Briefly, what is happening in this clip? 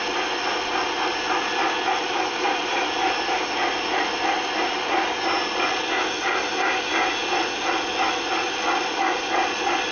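Locomotive standing and running.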